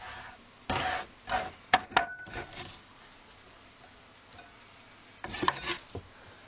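Hands scooping chopped cucumber off a wooden chopping board and dropping it into a ceramic salad bowl: scattered sharp taps and knocks on the board and bowl over soft rustling and scraping, the loudest knock about one and a half seconds in.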